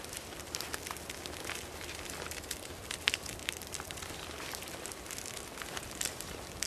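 Small fire of wood shavings and sticks crackling faintly, with scattered small pops and one sharper snap a little past three seconds in.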